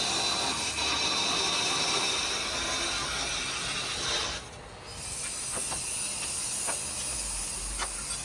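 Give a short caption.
Belt-driven lathe running while a cutting tool scrapes and grinds against a spinning black stone mortar blank.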